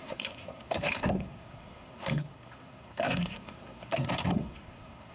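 Ignition key turned over and over, each turn giving a sharp click from the starter solenoid and a jangle of the key ring, about once a second. The engine does not crank: the thin 125-amp jumper cables cannot carry enough current to the starter.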